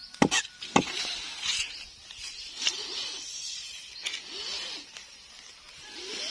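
Two sharp knocks about half a second apart, a machete striking the trunk of a felled coconut palm, followed by a lighter click and rustling among dry palm fronds and brush.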